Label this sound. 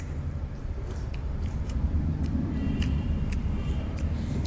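rumble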